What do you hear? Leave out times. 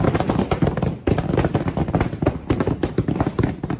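A string of firecrackers going off.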